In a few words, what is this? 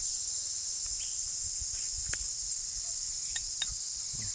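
hatchet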